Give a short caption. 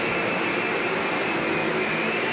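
Vacuum cleaner running steadily, with a high whine whose pitch dips and rises slightly now and then.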